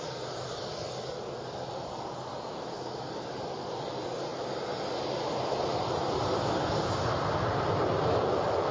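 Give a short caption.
Eurofighter Typhoon jet engines taxiing: a steady whine and rumble.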